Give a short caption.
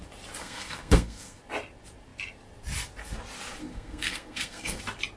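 Utility knife cutting and scraping through the packing tape on a cardboard box.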